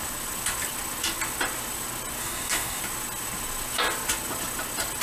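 Irregular light clicks and taps of a clear dial cover being handled and seated into the metal front panel of a Hallicrafters S-38 radio cabinet, with a short scrape about three and a half seconds in.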